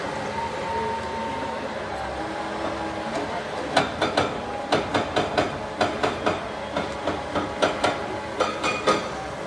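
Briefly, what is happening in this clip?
Demolition excavator's engine and hydraulics running steadily with a whine that shifts a little in pitch.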